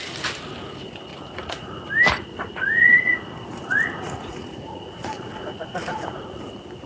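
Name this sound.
whistle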